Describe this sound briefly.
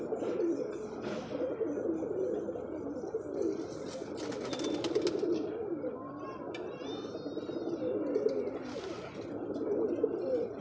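Domestic pigeons cooing continuously in low, overlapping coos, the courtship cooing of a puffed-up male displaying to a hen.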